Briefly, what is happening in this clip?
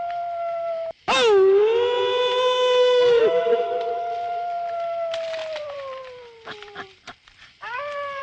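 Jackal howling in long drawn-out calls.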